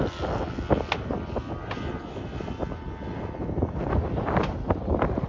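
Large-scale RC aerobatic plane, a Pilot RC Extra 330LX with a GP123 engine on tuned exhausts, running in flight overhead, heard under wind buffeting the microphone.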